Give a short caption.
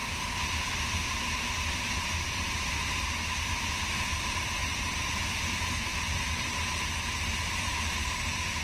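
Sonex light aircraft in flight: its engine and propeller running steadily, mixed with wind rushing over a camera mounted beneath the wing.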